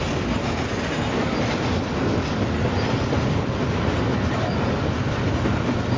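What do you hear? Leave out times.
Double-stack container train's well cars rolling past: a steady rumble and clatter of steel wheels on the rails.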